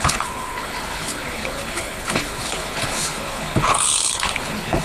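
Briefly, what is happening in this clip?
Snail adhesive tape runner drawn across paper cardstock.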